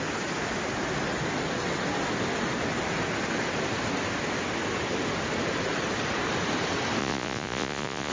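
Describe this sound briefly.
Steady rush of water pouring down artificial rockwork waterfalls, even and unbroken.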